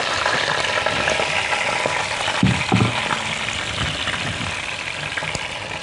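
Chicken pieces frying in hot oil in a pan: a steady sizzle, with two short knocks about two and a half seconds in.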